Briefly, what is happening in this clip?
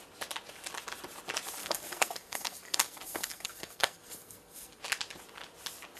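A sheet of origami paper rustling and crinkling as hands fold it and tuck a flap in, in a run of irregular crackles.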